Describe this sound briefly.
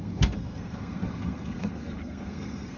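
Boat's outboard motor running at low speed: a steady low hum.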